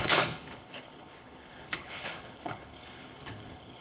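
Plastic and metal clicks and knocks as a Radeon HD 7970 graphics card is handled and pushed into its slot in a desktop PC case: a close cluster of clatter right at the start, then a few light, scattered clicks.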